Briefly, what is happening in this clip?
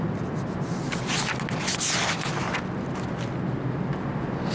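Paper rustling and crinkling as sheets on a clipboard are leafed through, in a few short bursts.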